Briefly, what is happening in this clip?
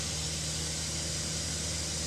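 Single-engine light aircraft's piston engine and propeller droning steadily, heard from inside the cabin.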